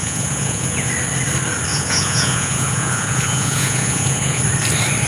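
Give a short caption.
Rural outdoor ambience: a steady high insect drone with a few scattered bird calls, over a low hum.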